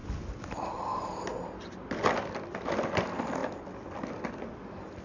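Chalk writing on a blackboard: a run of scratches and taps, thickest in the middle, with a faint squeak early on.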